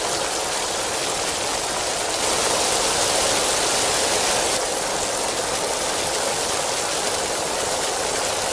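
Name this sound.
rain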